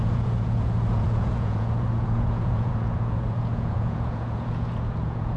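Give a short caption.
Land Rover 4x4 driving through deep floodwater: a steady engine hum under the continuous rush and splash of its bow wave and spray.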